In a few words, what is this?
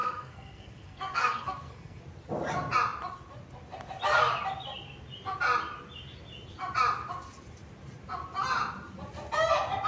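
fowl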